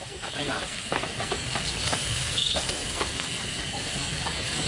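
Fork and knife clicking and scraping on a charcoal grill's wire grate as chicken leg quarters are turned, with scattered light clicks over a steady high hiss.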